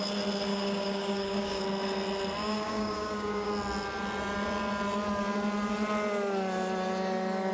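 CMB 26cc two-stroke petrol engine with CMB header and exhaust, driving a Pacer 70 RC racing boat at speed. It runs steadily, its pitch shifting up and down a few times as the boat laps.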